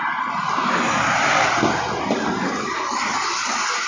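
Steady rushing noise of road traffic that eases slightly after a couple of seconds, with two faint clicks near the middle.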